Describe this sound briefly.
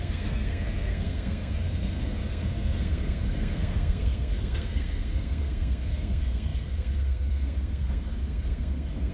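Freight cars of a passing CSX manifest train rolling by: a steady rumble of steel wheels on the rails, with occasional clicks from the wheels.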